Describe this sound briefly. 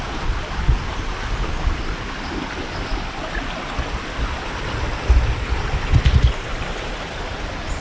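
Steady rush of running water, like a small bush creek.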